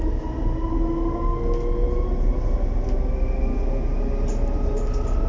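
Ride noise inside a DB Class 430 electric S-Bahn train on the move: a steady low rumble under several electric traction-motor whines that climb slowly in pitch as the train gathers speed. A few light rattles come near the end.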